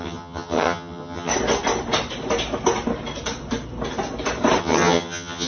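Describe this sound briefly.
Scattered clicks, taps and light knocks of kitchen utensils being handled, as when rummaging for a spatula.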